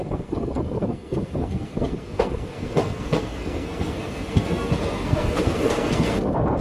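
Train running at speed, heard from aboard the moving coach: steady rushing rail noise with the wheels clicking and clattering irregularly over the track.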